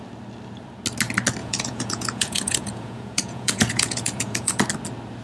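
Typing on a computer keyboard: a quick run of keystrokes that starts about half a second in and stops about a second before the end, entering a web address.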